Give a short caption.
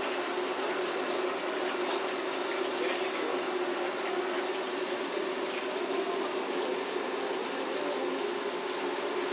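Food sizzling in a hot steel wok over a gas flame, with a steady hum underneath.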